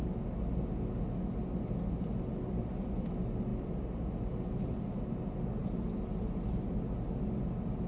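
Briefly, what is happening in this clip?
Cabin noise of an Airbus A320-family jet taxiing: a steady low rumble from the idling engines and the rolling airframe.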